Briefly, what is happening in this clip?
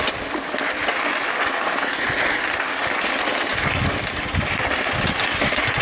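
Mountain bike rolling over a gravel and sand track: a steady crunching hiss from the tyres, with low rumbles and thuds now and then as the bike and microphone are jolted or buffeted.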